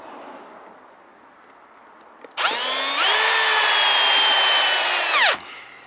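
Cordless drill-driver backing out a screw: its motor whines for about three seconds, picking up speed soon after it starts, sagging slightly under load, then winding down quickly. Before it there is only faint handling noise.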